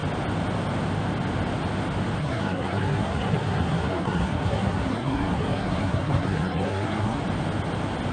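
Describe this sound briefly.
Steady, deep bass-heavy brown noise, an even rumbling hiss with no swells or breaks. The uploader presents it as beach surf recorded from indoors.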